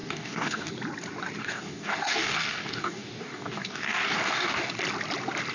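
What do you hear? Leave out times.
Pool water splashing and sloshing as a child swims and dives.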